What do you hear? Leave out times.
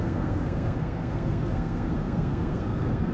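Steady low cabin noise of a Boeing 767-300ER jetliner in cruise: engine and airflow noise heard from inside the passenger cabin, with a few faint clicks.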